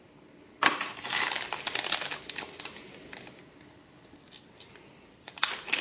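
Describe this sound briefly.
Small clear plastic bag crinkling as hands handle it, open it and pull a coiled cable out of it. There are two long stretches of dense crackling.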